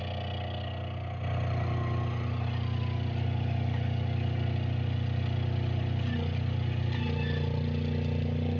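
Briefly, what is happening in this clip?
Heavy construction machine's engine running steadily.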